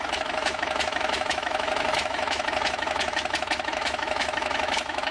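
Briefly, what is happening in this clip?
Huge antique multi-cylinder stationary engine with a large flywheel running steadily, with a rapid, even firing beat.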